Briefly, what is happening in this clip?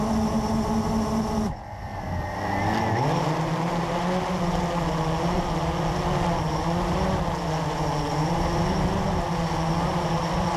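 Quadcopter's electric motors and propellers buzzing with a steady whine, heard from the onboard camera.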